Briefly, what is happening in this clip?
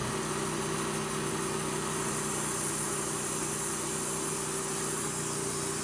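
Wood-Mizer LX150 band sawmill running.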